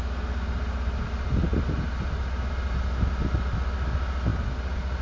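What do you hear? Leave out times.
Vehicle engine idling, heard from inside the parked vehicle's cab as a steady low hum.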